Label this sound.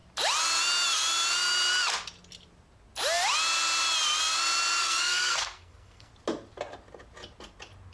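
drill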